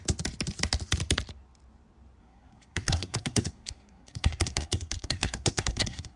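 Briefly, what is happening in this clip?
Typing on a computer keyboard.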